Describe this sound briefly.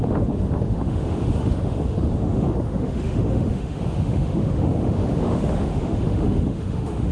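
Wind buffeting the microphone over small waves breaking and washing up a sandy beach, a steady rushing with a heavy low rumble.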